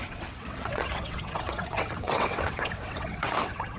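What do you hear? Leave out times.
Pool skimmer net moving through swimming-pool water and scooping out floating plastic eggs: splashing, trickling and dripping water with scattered sharp clicks.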